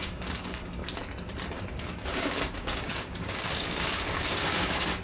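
Clear plastic bag crinkling and rustling as the jersey inside it is handled, a little louder around four to five seconds in.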